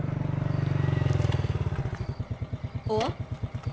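A small motorbike engine running as the bike pulls up. It then settles into a slow idle with its firing strokes heard as an even run of low pulses.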